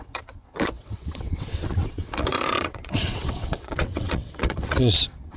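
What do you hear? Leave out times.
Audi TT Mk2 handbrake being pulled up, its ratchet clicking many times.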